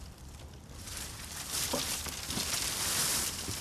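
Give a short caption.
Axe chopping brushwood.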